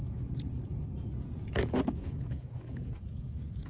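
A steady low rumble with a brief, louder sound about two seconds in.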